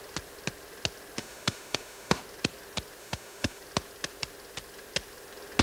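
A run of sharp, dry taps or clicks, about three a second at uneven spacing, the loudest one near the end.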